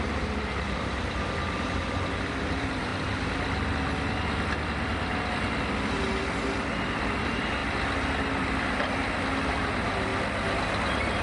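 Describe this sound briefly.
Mercedes-Benz Actros four-axle tipper truck's diesel engine running as the truck drives up, passes and pulls away, with a steady low engine hum.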